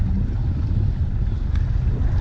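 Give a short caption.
Wind buffeting the microphone on a small boat at sea: a loud, steady low rumble.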